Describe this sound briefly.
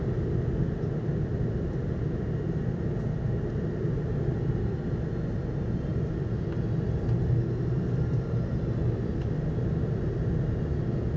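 Steady cabin noise of a Boeing 747-400 descending on approach, heard from a window seat beside the wing: a low, even roar of engines and airflow with no change in level.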